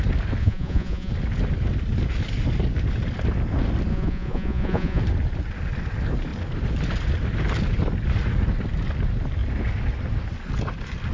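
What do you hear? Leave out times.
Wind buffeting the microphone of a bike-mounted camera while a mountain bike rolls fast down a dirt singletrack, its tyres rumbling over the trail, with scattered clicks and knocks from the bike over bumps.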